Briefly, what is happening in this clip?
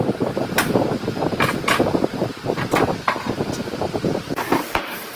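Irregular thumps, scrapes and sharp clacks as a heavy section of dry tree trunk is handled, turned and set down on a wooden workbench.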